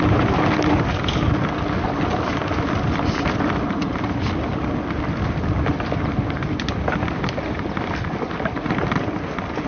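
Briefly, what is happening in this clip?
Mountain bike riding along a dirt forest trail.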